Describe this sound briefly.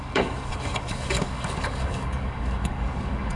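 Small metal parts handled by hand.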